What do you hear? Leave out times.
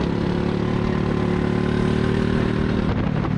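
Go-kart engine heard from the driver's seat, running hard at high revs, its pitch dropping and climbing again several times as the kart slows and accelerates around the track.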